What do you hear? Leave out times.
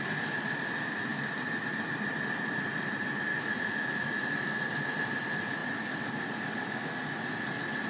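Level crossing alarm sounders sounding a steady high tone while the barriers are down, warning of an approaching train.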